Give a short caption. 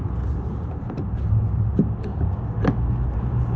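Plastic rear side marker lens being handled and pressed into the quarter panel of a fourth-generation Firebird, giving a few sharp plastic clicks.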